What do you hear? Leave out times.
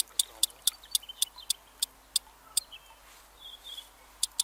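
Spinning reel's drag clicking in rapid runs as a hooked carp pulls line off it, with brief faint bird chirps.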